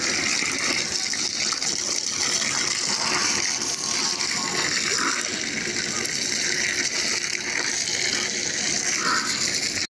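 Water pouring steadily from a hose onto a heap of chopped straw and earth, while a hoe chops and scrapes through the wet mix.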